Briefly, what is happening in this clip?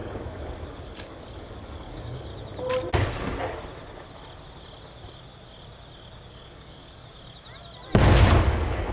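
Aerial firework shells bursting.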